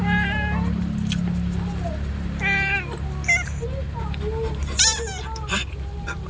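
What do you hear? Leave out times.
A cat meowing again and again, about half a dozen short meows, some bending up and down in pitch, over a steady low hum.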